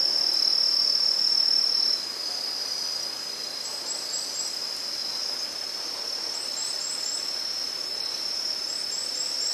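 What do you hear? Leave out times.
Insects trilling in a steady high chorus.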